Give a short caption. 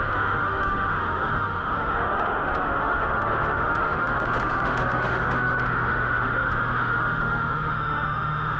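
Motorcycle engine pulling hard uphill, its pitch rising through the revs and dropping back at gear changes several times, under a steady rush of wind over the microphone.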